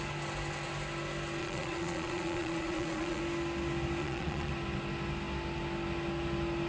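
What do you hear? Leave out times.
Clarke Shhh low-noise air compressor running steadily with an even motor hum.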